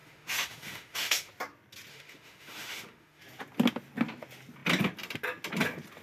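Scattered clicks, rustles and a few dull knocks from someone moving about and handling things around a parked motorcycle, with no engine running.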